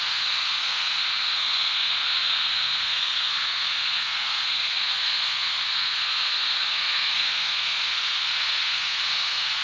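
A steady, unchanging hiss, strongest in the high middle range.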